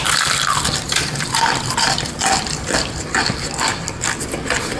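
Crispy battered crust of a fried chicken wing crunching as it is bitten and chewed close to the microphone: a bite right at the start, then irregular crackling crunches with each chew.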